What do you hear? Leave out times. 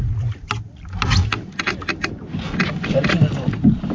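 Water sloshing against a small wooden outrigger boat (banca) under a low rumble, with irregular knocks and clicks as the angler cranks the reel against a hooked fish on a bent jigging rod.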